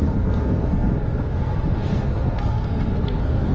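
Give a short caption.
Wind buffeting the microphone of a bicycle-mounted camera while riding, over a steady rumble of tyres on the road, with scattered faint ticks.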